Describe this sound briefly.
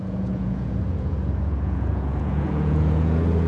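Supercars driving past in a line.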